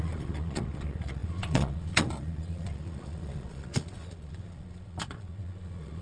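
Key unlocking a van's door and the door being opened: a few sharp clicks and clunks, the loudest about two seconds in, over a steady low rumble.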